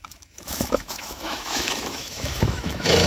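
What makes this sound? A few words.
cordless drill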